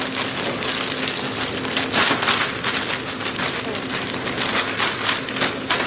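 Clear plastic bag full of diced mango crinkling and rustling as hands squeeze and press it, with a louder crinkle about one and a half seconds in.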